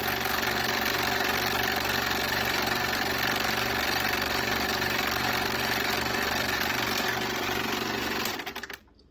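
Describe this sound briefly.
Bell & Howell 2580 16mm film projector switched on and running.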